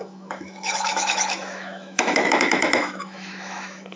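A metal spoon scrapes round a small bowl, stirring parrot hand-feeding formula mixed from powder and warm water to a thin consistency. About two seconds in comes a quick run of clinks, under a second long, as the spoon strikes the bowl.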